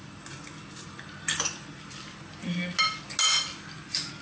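A fork clinking and scraping against a plate as salad is picked up and eaten: a few sharp, ringing clinks, the loudest about three and a half seconds in.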